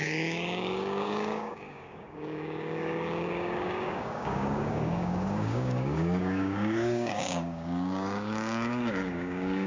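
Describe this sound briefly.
Car engines accelerating hard, their pitch climbing steeply several times and dropping back in between.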